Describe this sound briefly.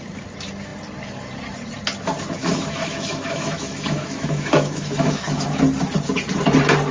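Hard plastic parts of a dish-drying cabinet clicking, knocking and rattling as its drawers are slid and its dish rack is handled and fitted.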